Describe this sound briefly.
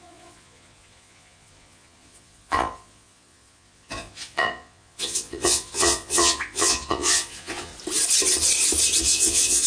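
A rusty steel knife blade scrubbed by hand to strip off loosened black rust.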